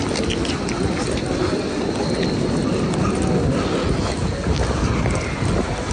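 Busy city-square ambience: a steady low rumble of traffic and wind on the microphone, with faint voices of passers-by.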